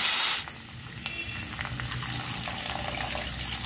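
Water poured from a jug into a hot pan of roasted samak rice. A loud sizzling hiss cuts off suddenly about half a second in. After it comes the quieter splash of a stream of water pouring into the liquid already in the pan.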